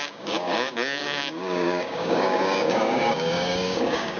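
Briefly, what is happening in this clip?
Several motoball motorcycles running together on the field, their engines revving up and down over one another in constantly shifting pitches.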